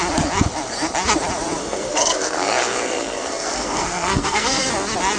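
Dirt bike engine buzzing and revving up and down as the throttle is worked, heard from the rider's own bike, with a few short knocks as it goes over bumps.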